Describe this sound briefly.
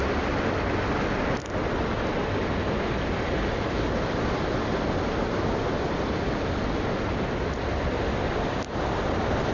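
Steady outdoor rushing noise.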